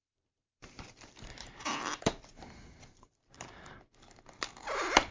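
Small cardboard box being opened by hand, starting about half a second in: cardboard flaps scraping and rustling, with small sharp clicks. The loudest scrapes come near the middle and just before the end.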